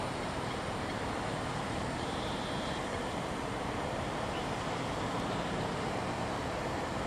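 Airbus A330-200 jet engines at idle thrust as the airliner taxis, a steady rumble.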